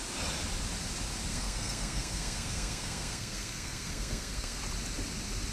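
Steady rushing water from a stream and waterfall, with wind rumbling on the microphone.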